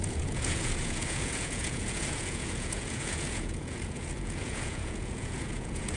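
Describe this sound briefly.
Heavy rain falling on a flooded yard.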